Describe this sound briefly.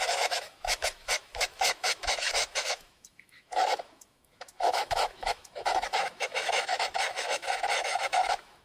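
Pencil scratching quickly across paper in fast drawing strokes.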